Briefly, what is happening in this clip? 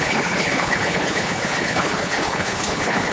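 Belt-driven antique machine shop running off a line shaft: overhead shafting, flat belts and a metal planer clattering steadily, with a few short high squeals.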